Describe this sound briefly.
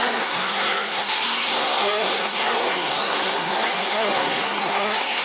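Several 1/5-scale RC racing trucks' small two-stroke petrol engines revving hard and easing off as they race, their whining pitches rising and falling in overlapping waves.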